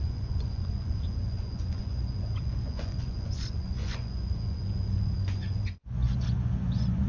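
Yellow-vented bulbul nestlings giving short, high squeaky begging calls while being fed at the nest, a few around three and a half seconds in and more after a brief dropout near the end. Underneath runs a steady low hum, with a thin high whine that stops at the dropout.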